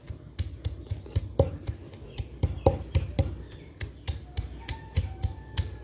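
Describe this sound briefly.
Onion slices and garlic cloves being pounded on a shil-pata, a flat grinding stone, with its hand-held stone.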